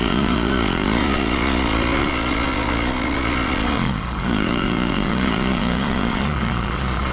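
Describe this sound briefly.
A 2017 Honda CRF250R's single-cylinder four-stroke engine running under way on a dirt trail, its pitch dropping and climbing again several times as the throttle is rolled off and back on.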